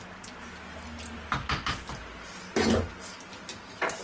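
A few sharp knocks and clatters of kitchen utensils and crockery as the wooden spoon is lifted out of the cast-iron Dutch oven and a plate is set down. The loudest knock comes about three seconds in. A steady low hum runs underneath.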